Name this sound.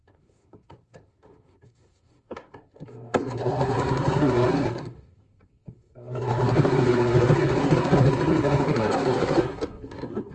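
sewing machine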